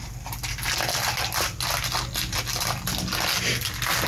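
Thin foil toy wrapper crinkling and tearing as it is opened by hand: a quick run of crackles starting about half a second in.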